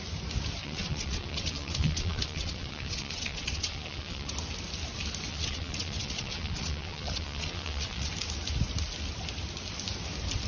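Heavy rain falling steadily, a dense patter of drops over a low rumble. Near the end, gusts of wind buffet the microphone in low bursts.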